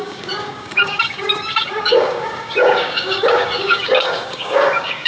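A flock of Muscovy ducks calling close by: many short calls in quick succession, the louder ones coming in the second half.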